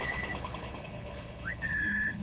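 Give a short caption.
A person whistling a series of clear, high held notes.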